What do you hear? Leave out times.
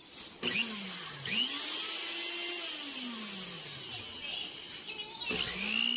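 Motor of a CASSIUS 300 W blender running with no jug fitted, switched on and off over and over.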